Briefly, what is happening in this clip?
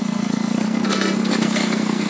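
Hero Splendor motorcycle's single-cylinder four-stroke engine running under load as it drags a rear-mounted soil-levelling blade and tines through loose earth.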